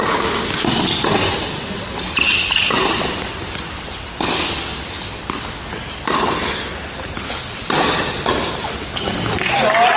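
A tennis rally: sharp, separate knocks of racket strikes and ball bounces about a second or two apart, with a brief high squeak about two and a half seconds in. Near the end, spectators' voices rise as the point ends.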